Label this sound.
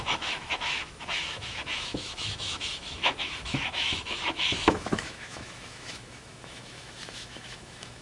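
paper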